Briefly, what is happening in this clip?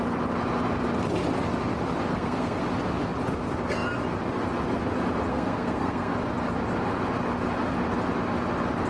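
Electric local train running steadily at speed, heard from inside the leading car.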